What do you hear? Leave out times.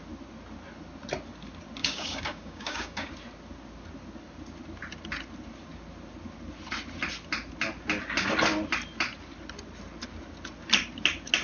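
Irregular small plastic clicks and taps as wire harnesses are pulled out of their plastic hooks and connectors are unplugged inside a Canon MF643 colour laser printer. The clicks come in scattered clusters, with a faint steady hum underneath.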